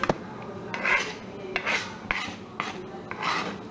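A few sharp clicks, then about five short rasping scrapes of a kitchen utensil against cookware.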